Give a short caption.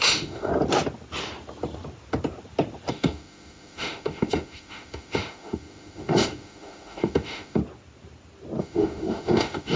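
Scissors snipping and scraping at a cardboard toy box, with scattered clicks and rustles as the box is handled.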